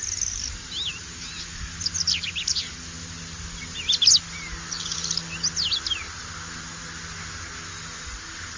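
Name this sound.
whinchat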